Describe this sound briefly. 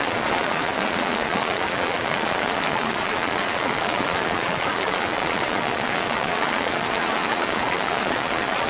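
Small forest stream trickling and splashing down over mossy rocks in a steady, even rush of water.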